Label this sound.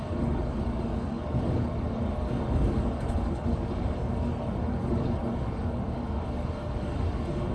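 vehicle horn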